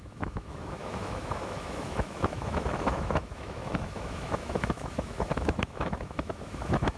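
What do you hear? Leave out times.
Stormy typhoon wind buffeting the microphone from a moving vehicle: a loud, deep, rumbling rush that rises and falls in uneven gusts.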